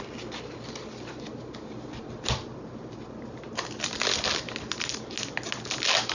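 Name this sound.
card pack wrapper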